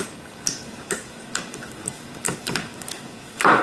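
Fingertip poking into a detergent-activated slime in a plastic container: short sharp clicky pops about twice a second. A louder, longer squelch comes near the end as the slime is squeezed by hand.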